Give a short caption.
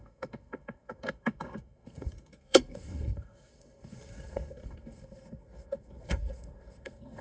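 Irregular sharp clicks, taps and rattles of hand tools, fasteners and plastic trim as hands work under a VW Transporter T5's dashboard on the heater blower resistor fitting.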